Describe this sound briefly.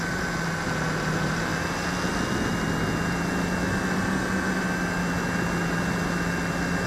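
RC Logger Xtreme quadcopter's brushless motors and propellers humming, heard from the onboard camera, several tones at slightly different pitches rising and falling together with throttle changes. It is flying on cracked, damaged 138 mm propellers with the rear left motor tilted 15–20 degrees out of line.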